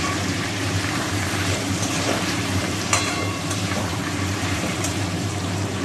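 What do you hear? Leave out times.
Potato chunks sizzling as they fry in hot oil in a kadai, with a spatula scraping and tapping against the pan now and then as they are turned.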